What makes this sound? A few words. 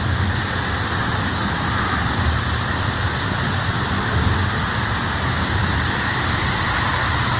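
outdoor ambience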